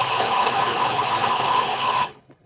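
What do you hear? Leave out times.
Countertop blender motor running steadily, puréeing dates and water into a thick paste.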